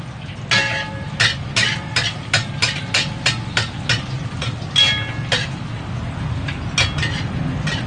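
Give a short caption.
A metal utensil clinking and stirring against a metal wok, each strike ringing briefly.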